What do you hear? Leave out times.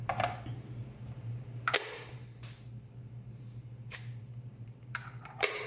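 Metal parts of a 1Zpresso K-Plus hand coffee grinder clinking and knocking as the catch cup and its extension ring are handled and fitted onto the grinder body: about half a dozen separate light knocks.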